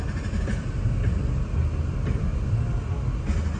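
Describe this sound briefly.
A car driving on a snow-covered road, heard from inside the cabin as a steady low rumble of tyres and engine.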